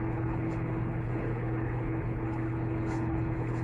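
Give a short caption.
A steady low hum.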